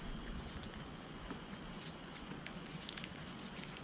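A steady, high-pitched insect drone, with a few faint light clicks.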